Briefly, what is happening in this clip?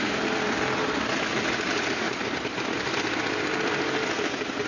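Several motorcycle engines running together inside a wooden well-of-death arena, a steady, loud engine din.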